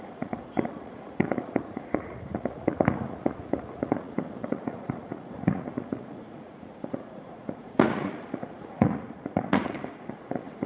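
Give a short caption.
Fireworks going off in a dense, continual crackle of many bangs and pops overlapping.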